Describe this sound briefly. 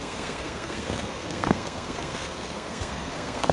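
Mountain stream cascading over rocks: a steady rush of water with frequent small splashes and drips over it.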